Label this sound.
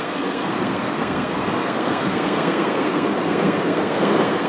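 ocean waves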